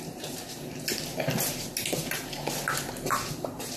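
Close chewing of a fruit-flavoured gummy vitamin: a run of short, irregular wet mouth clicks.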